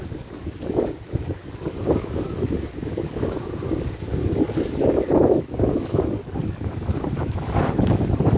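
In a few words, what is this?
wind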